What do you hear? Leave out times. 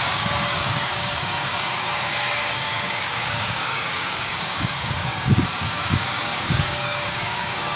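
Trim router with a flush trim bit running, cutting away the overhanging HPL laminate along a cabinet edge: a steady high motor whine over cutting noise.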